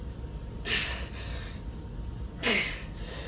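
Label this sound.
breathing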